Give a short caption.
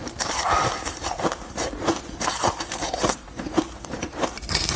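Powdery frozen ice crunching and crackling close to the microphone as it is crumbled by hand and bitten and chewed.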